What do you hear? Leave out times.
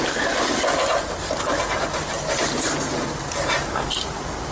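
A rag rubbing and scrubbing over the front brake caliper pistons, with small clicks of the caliper being handled.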